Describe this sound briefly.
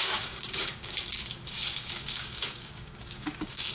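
Plastic trading-card pack wrappers being crinkled and torn open by hand.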